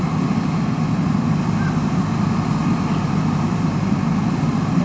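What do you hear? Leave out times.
Diesel engine of a JCB 3DX backhoe loader running steadily while the backhoe arm is worked.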